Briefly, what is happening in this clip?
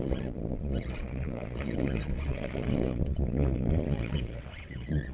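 Wind buffeting the microphone with a steady low rumble, over water splashing as a hooked largemouth bass is fought in toward the bank.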